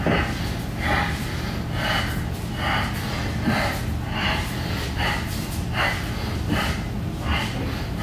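A man breathing hard in short, sharp puffs, just over one a second, in time with the twists of a bodyweight Russian twist: the breathing of sustained ab exertion.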